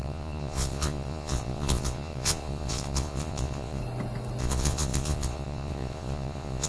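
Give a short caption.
Typing on a computer keyboard.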